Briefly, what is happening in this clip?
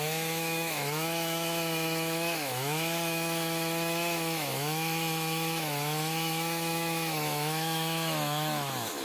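Two-stroke chainsaw running at high revs while cutting through wood.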